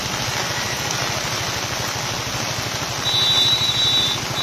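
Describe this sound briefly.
Heavy rain pouring steadily over a waterlogged road, with vehicle traffic.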